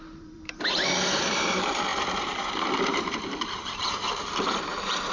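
Front-wheel-drive RC drag car with a brushless motor on a Hobbywing 10BL120 ESC doing a rolling burnout with its rear axle locked: after a faint hum and a click, the motor's whine rises sharply about half a second in and holds as the front tyres spin on the asphalt and the car pulls away.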